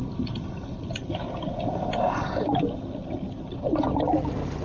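Water sloshing and bubbling around a submerged camera, heard muffled, with louder gurgles about halfway through and again near the end.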